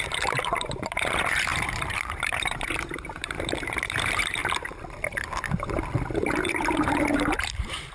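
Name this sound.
underwater water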